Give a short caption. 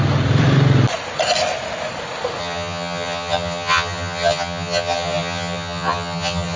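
Metal spoon stirring claypot chicken rice, scraping and clinking against the inside of the clay pot in irregular strokes.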